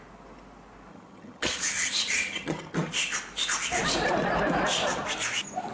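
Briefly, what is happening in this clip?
Beatbox 'scratch' made with the mouth, copying a DJ's record scratch: runs of fast clicks and swishing sweeps, tried several times with short breaks between them.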